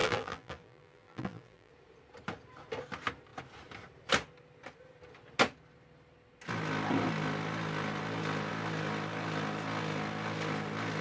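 Clicks and knocks as a toner cartridge is pushed into an HP LaserJet 1320 and the printer is closed. About six seconds in, the printer's drive motor and gear train start abruptly and run steadily for about six seconds with a low, even mechanical hum: its start-up cycle with the cartridge in place.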